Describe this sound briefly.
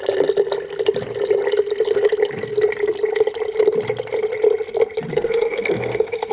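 Water running from a water dispenser into a glass mason jar, splashing onto the turmeric mixture in the bottom.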